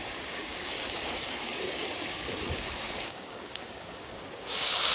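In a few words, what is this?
stream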